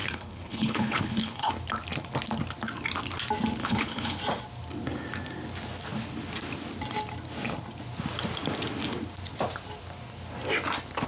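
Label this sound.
eating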